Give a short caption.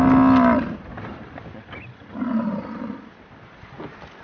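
Cape buffalo caught by lions, bawling in distress.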